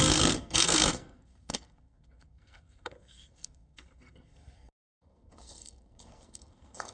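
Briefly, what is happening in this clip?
Light clicks of a wrench on a bolt of the RV slide-out frame.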